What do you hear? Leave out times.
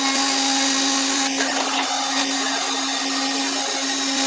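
Five-axis CNC machining center milling a metal workpiece: the spindle and end mill run with a steady, loud hum under a dense cutting hiss.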